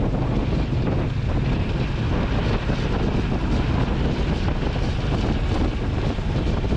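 Wind rushing and buffeting on the microphone of a moving vehicle, with steady engine and road noise beneath it.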